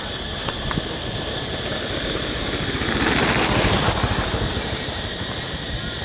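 A small motorbike passes close by. Its engine sound swells to a peak about three and a half seconds in, with a few brief high squeaks, then fades away.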